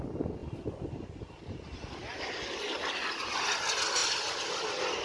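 Radio-controlled model airplane flying past overhead, its engine noise swelling from about two seconds in and loudest around four seconds. Wind buffets the microphone at the start.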